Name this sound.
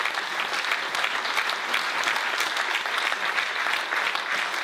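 audience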